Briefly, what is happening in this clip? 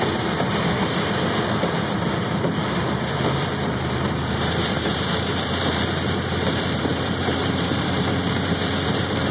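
Torrential rain and road spray on a moving car, heard from inside the cabin as a steady hiss over the low, even hum of the engine.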